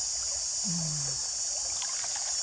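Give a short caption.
Steady high-pitched insect chorus, with water trickling and sloshing as hands work through a shallow stream.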